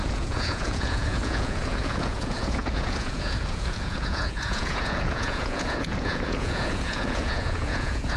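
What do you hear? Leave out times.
Mountain bike running fast down a dirt trail: a steady rush of wind on the camera's microphone mixed with a constant rattle and knocking from the bike and its knobby tyres over the ground.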